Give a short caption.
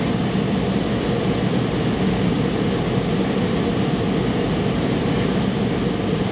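Steady cabin noise inside a McDonnell Douglas MD-88 climbing out after takeoff: the rush of air and the drone of its rear-mounted Pratt & Whitney JT8D turbofans, with a low, even hum.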